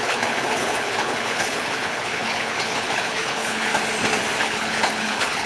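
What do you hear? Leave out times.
Passenger coaches of a locomotive-hauled train rolling past.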